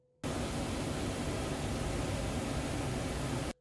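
A steady, loud rushing noise like static, with no tone in it, that cuts in abruptly about half a second in and cuts off just as abruptly shortly before the end.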